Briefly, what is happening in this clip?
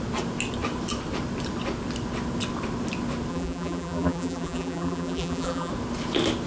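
A raw tomatillo being bitten and chewed: a run of small crunching clicks.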